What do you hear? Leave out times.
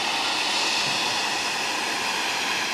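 Steady, loud jet aircraft noise on an airport apron: an even rushing roar with a faint high whine running through it.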